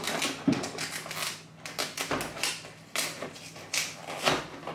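Cardboard box flap being torn open by hand: a series of short tearing and crackling noises.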